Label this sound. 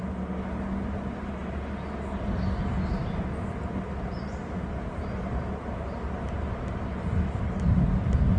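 wind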